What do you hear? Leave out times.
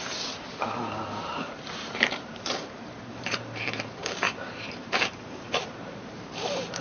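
Domestic cat licking and chewing at its own paw, drooling under the effect of catnip: irregular wet smacks and sharp little clicks from its mouth.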